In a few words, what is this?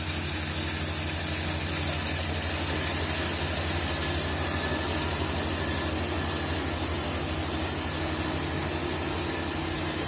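combine harvester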